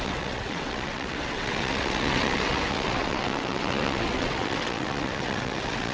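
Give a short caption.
Ocean surf breaking and washing over a rocky shore, swelling and easing, with wind buffeting the microphone.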